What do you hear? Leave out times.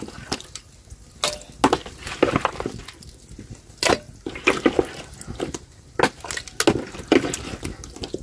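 Irregular handling sounds: sharp clicks and light knocks with short stretches of rustling, coming in clusters with quiet gaps between.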